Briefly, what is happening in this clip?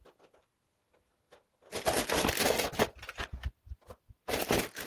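LEGO Spike building parts being handled and rummaged through by hand: four bursts of rustling plastic noise with scattered clicks between them.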